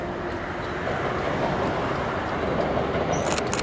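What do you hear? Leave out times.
Steady city traffic noise.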